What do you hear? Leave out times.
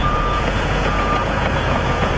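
Diesel dump truck engines running steadily as the trucks tip soil.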